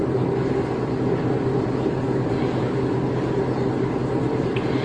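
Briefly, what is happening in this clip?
Small cooling fan running steadily, a faint hum with a light hiss.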